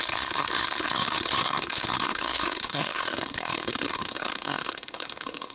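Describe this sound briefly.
Homemade prize wheel (a caster wheel on a wooden stand) spinning down after a hand spin, with its pointer rubbing against the rim in rapid clicks and a whirring rattle.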